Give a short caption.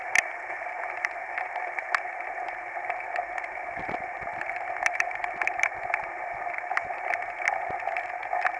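Muffled, steady hiss of a mountain bike rolling along a wet dirt trail in rain, heard through a handlebar-mounted camera's housing, with many sharp ticks and some heavier knocks from bumps on the trail.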